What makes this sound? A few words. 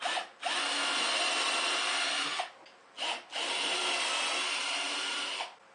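cordless drill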